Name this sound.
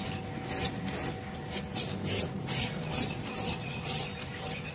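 peeler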